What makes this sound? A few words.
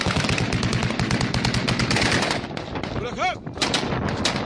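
gunfire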